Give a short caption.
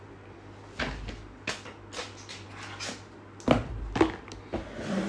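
Handling noises of a phone box and a clear plastic phone case: scattered clicks and rustles.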